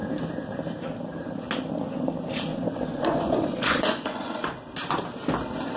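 Steel rocket stove being handled: a few light metallic clicks and knocks, then a sharp metal clank about three and a half seconds in as a hand works the spring-handled loading door, over a faint steady hiss.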